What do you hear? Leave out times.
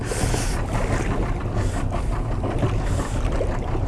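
A boat under way with its motor running low and steady, water rushing and splashing along the hull, and wind on the microphone.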